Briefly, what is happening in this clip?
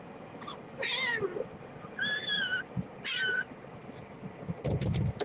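Tiny kittens, about eleven days old, mewing: four thin, high-pitched mews.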